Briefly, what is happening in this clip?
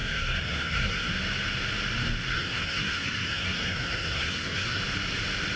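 Audi Quattro A2 Group B rally car's turbocharged five-cylinder engine under hard driving, heard on board, over a steady high hiss.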